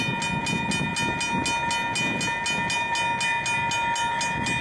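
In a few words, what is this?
train horn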